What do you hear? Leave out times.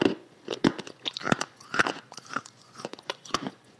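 A person chewing crunchy food close to the microphone.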